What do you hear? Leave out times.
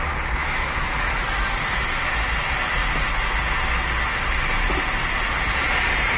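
Car cabin noise from a dashcam in slow city traffic.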